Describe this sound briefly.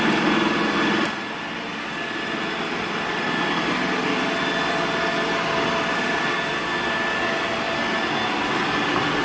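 iRobot Roomba 960 robot vacuum running as it moves across a hardwood floor: a steady vacuum motor and brush hum with a high whine over it, dipping briefly in level a few times.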